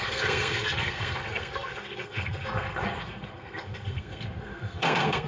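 Water poured from a round aluminium pot into a larger aluminium pot, splashing steadily for a few seconds. Near the end comes a loud metallic clank.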